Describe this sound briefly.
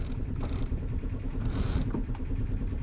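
Sailboat's engine running steadily with a low rumble and hum.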